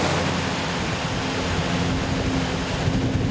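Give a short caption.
A boat's engine drones steadily under wind buffeting the microphone and water rushing past the hull.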